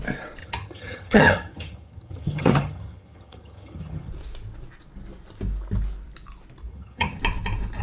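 Close-miked eating: chewing, with a knife and fork working on a plate and a run of small cutlery clicks near the end. Two louder sudden sounds stand out, about a second in and just under three seconds in.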